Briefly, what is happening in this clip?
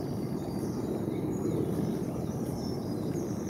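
Woodland songbird singing thin, high warbling phrases over a low, steady background hum.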